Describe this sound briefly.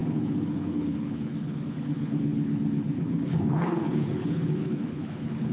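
2016 Ford Mustang GT's 5.0 V8.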